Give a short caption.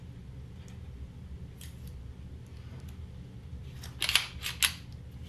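Sharp clicks and clacks of a Canik TP9SFx pistol being handled, in two quick clusters of about three clicks each.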